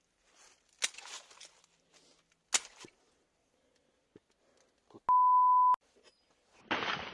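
Two sharp knocks about a second and a half apart, then a steady, high-pitched censor beep lasting under a second, the loudest sound.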